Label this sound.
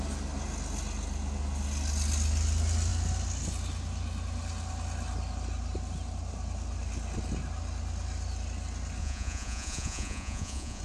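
train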